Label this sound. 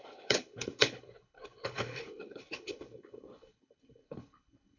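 clicks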